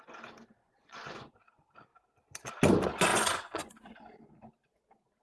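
Stunt scooter ridden at a jump during a tailwhip attempt: two short rushes of wheel noise as it approaches, then a loud clatter of deck and wheels hitting the pavement about two and a half seconds in, followed by smaller rattles.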